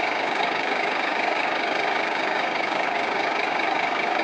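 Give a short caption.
Scania fire engine's diesel engine idling steadily.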